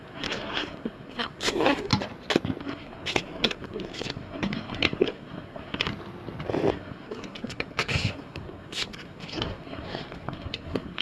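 Noodles being slurped and chewed by two eaters, with a fork and chopsticks clicking and scraping against ceramic bowls: short, irregular slurps and clicks throughout.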